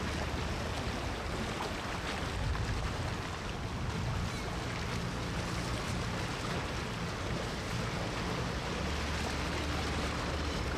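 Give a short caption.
Waterfront ambience: a steady wash of wind on the microphone and water against the shore, over a low steady rumble.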